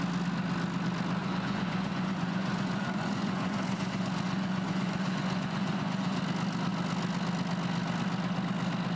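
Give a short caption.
Leopard 2 main battle tank's MTU V12 diesel engine running at low revs as the tank creeps along railway flatcars.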